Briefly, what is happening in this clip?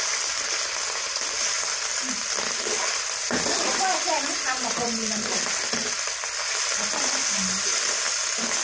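Red curry paste sizzling as it is stir-fried in hot oil in a wok, with a metal spatula scraping and clicking against the pan.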